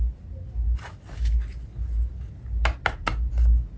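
A few soft, sharp clicks and taps, bunched about three seconds in, from a deck of tarot cards being picked up and handled, over a low steady hum.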